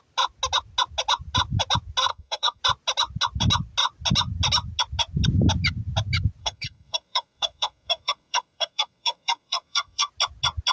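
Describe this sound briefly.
Chukar partridge calling.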